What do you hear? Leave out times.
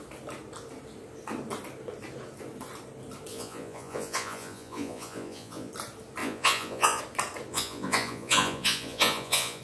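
Petai (stink bean) pods being split and peeled apart by hand.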